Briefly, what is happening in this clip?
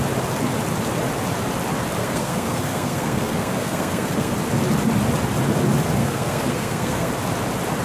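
Steady rain falling.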